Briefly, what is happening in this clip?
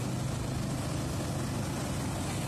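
Vehicle engine running under way with tyre and wind noise.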